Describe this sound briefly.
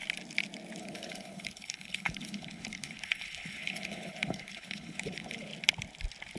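Underwater sound picked up by a GoPro in its housing.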